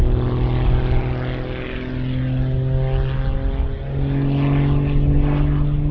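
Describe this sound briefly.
Aerobatic propeller airplane's engine and propeller droning overhead during aerobatic manoeuvres.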